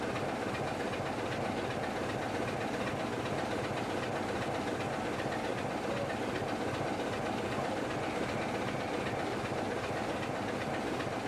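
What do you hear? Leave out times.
BR Class 26 diesel locomotive D5310 idling steadily on its Sulzer six-cylinder engine.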